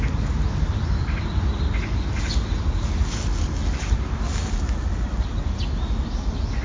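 Outdoor garden ambience: a steady low rumble of wind on the microphone, with a few faint short bird chirps and brief hissing rustles now and then.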